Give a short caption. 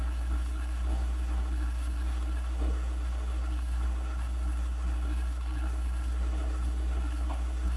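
Steady low electrical mains hum in the microphone's sound system, with only a few faint scattered sounds above it.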